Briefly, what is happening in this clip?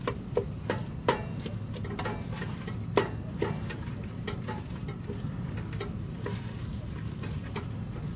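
Ground beef frying in a stainless steel stockpot.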